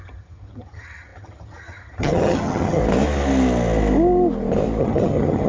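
Restored Yamaha RXZ's 132 cc single-cylinder two-stroke engine starting about two seconds in, then running loudly with a few rises and falls in revs.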